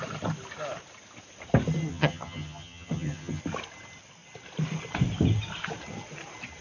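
People talking in short, scattered phrases some way off, with two sharp knocks a little over a second in.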